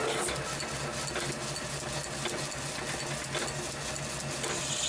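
Small metal lathe running with a steady hum while a hand file scrapes against the end of a spinning brass part, chamfering it: a continuous scratchy rasp broken by many short clicks as the file strokes.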